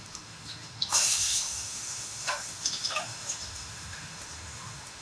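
Dal vadas frying in oil in a nonstick pan, turned with a metal spatula: light clicks of the spatula against the pan, a burst of sizzling about a second in that slowly dies down, then faint crackling and popping.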